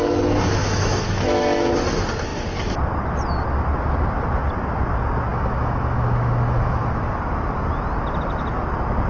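Diesel locomotive horn sounding two short blasts about a second and a half apart as a freight train passes. Then the sound cuts to a steady low rumble with a faint high chirp.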